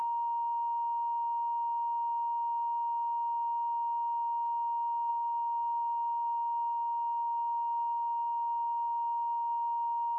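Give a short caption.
Videotape line-up test tone played with colour bars.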